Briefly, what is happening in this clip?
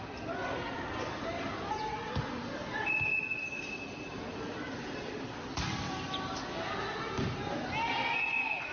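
Volleyball being struck in an indoor gym: sharp slaps of serves and passes, with shouting voices of players and spectators. Four short whistle blasts, the referee's signal to serve.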